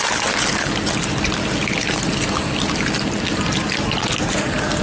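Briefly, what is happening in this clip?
Outdoor ambience with a steady low hum and scattered small clicks and rustles.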